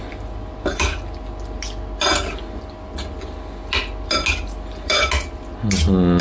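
Metal fork clinking and scraping against a ceramic bowl while a minced pork and pork-skin salad is stirred together, about eight sharp clinks at uneven intervals. A person's voice is heard briefly near the end.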